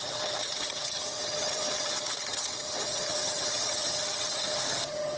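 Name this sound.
welding arc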